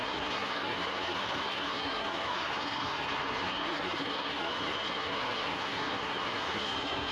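Steady outdoor rushing noise with no clear events, of the kind made by distant road traffic or wind over a phone microphone.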